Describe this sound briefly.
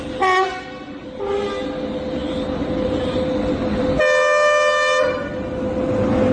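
Electric locomotive horn blowing.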